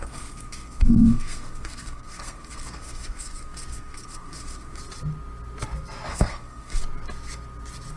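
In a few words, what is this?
card wrapper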